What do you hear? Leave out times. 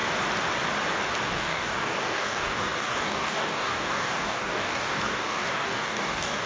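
Steady rain falling onto standing water on paving and onto leafy shrubs: an even hiss with scattered drop ticks.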